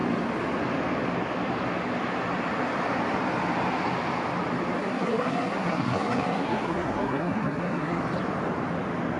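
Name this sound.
train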